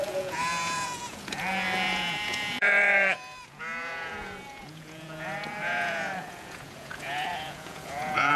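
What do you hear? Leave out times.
A large flock of sheep bleating continually, many calls overlapping, some close and loud and others far off.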